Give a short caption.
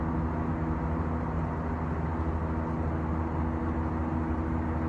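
Steady cabin noise of a twin-engine jet airliner in cruise flight: a constant rush of airflow with a low, even engine hum, heard from inside the passenger cabin.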